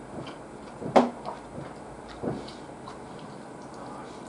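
Close-miked eating: chewing and small mouth sounds, with a sharp click a little over a second in and a softer one about a second later.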